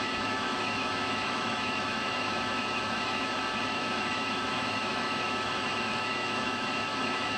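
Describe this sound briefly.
CNC milling machine spindle running with an end mill cutting a pocket in a cast iron part: a steady whine over even cutting noise, unchanging throughout.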